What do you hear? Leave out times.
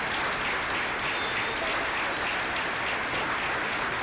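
Audience applauding.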